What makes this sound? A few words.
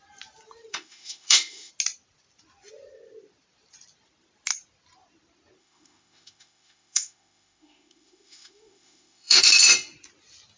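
tapping object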